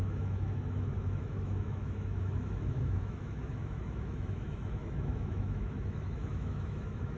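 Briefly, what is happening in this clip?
Steady low vehicle rumble, heard from inside a car.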